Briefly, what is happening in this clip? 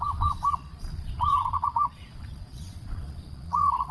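Zebra dove calling: short rapid trilled coos, all at about the same pitch, come in bursts.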